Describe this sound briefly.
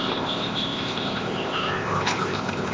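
Steady city street traffic noise: engines and tyres making a continuous hum, with a few faint short high tones over it.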